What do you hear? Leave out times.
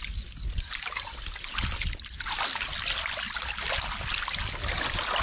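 Hands sloshing and scooping through shallow muddy water, with scattered small splashes and trickles as water is pushed and lifted while groping for catfish in the mud.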